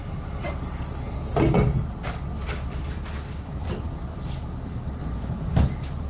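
A glass pot lid clattering down onto a metal wok, the loudest knock about two seconds in, followed by a second sharp knock near the end.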